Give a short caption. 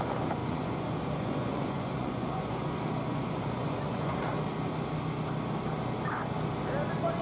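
Steady drone of fire engines running at the scene.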